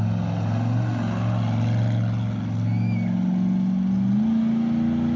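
Monster truck engine running loud under throttle as the truck drives past, its pitch climbing about four seconds in as it accelerates away.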